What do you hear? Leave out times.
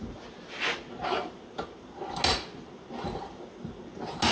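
Soft handling scuffs.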